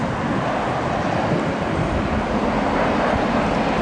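DB class 212 diesel-hydraulic locomotive running as it approaches at low speed, a steady engine sound that grows slightly louder toward the end.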